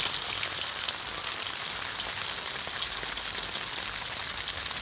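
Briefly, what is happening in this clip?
Slices of smoked beef tapa frying in hot oil in a large steel wok, a dense steady sizzle with scattered pops.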